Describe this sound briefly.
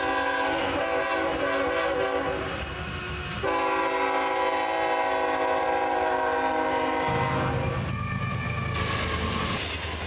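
A diesel freight locomotive sounds its multi-tone air horn in three blasts.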